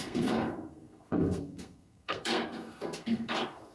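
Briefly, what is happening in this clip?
A red-handled hand scraper scraping and levering along the edge of a Ford Escort Mk1's metal front wing, in a dozen or so irregular strokes and knocks.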